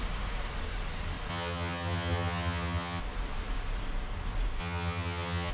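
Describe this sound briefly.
Steady low rumble of engine and road noise from a Mercedes-Benz OC500RF coach under way, heard inside the cabin.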